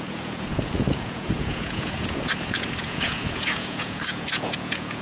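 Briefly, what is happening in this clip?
Wood fire in a stone hearth crackling.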